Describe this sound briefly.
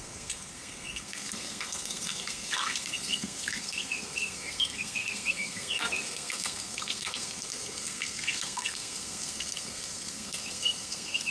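Food frying in a pan: a steady sizzle with scattered pops and clicks.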